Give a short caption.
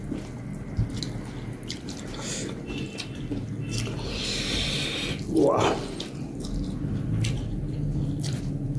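Close-up eating sounds: a person chewing a mouthful of rice and fish curry.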